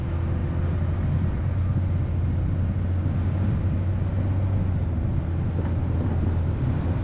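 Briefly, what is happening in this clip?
Car driving.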